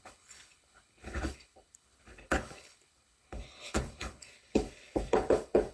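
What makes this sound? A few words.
digging tool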